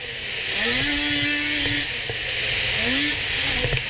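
Open-mod snocross snowmobile's two-stroke engine revving under throttle, its pitch dropping as the throttle is let off and climbing again several times, over a steady high hiss. A couple of sharp knocks a little before the end.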